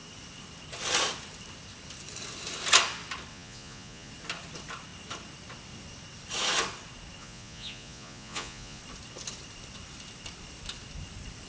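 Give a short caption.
Insects trilling steadily in a high, thin tone.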